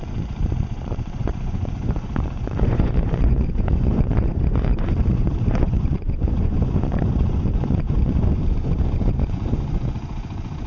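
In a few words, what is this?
wind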